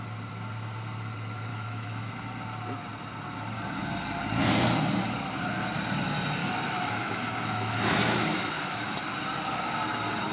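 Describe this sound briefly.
Chevy 1500 pickup's V8 engine running as the truck drives past on a dirt track, louder as it comes close.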